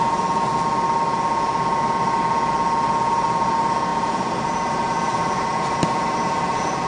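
Steady high-pitched hum over a low hiss, with two faint clicks near the end.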